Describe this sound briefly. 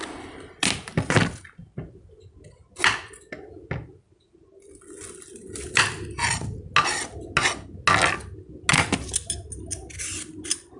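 Kitchen knife working vegetables on a cutting board.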